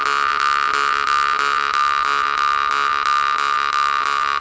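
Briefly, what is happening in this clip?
Volgutov "Vedun" temir-khomus (Yakut jaw harp) played with rapid, even strumming.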